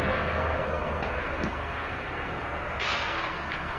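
Footsteps and handling rustle from someone walking across a debris-strewn floor. There is a sharp click about a second in and a short scuff near the end.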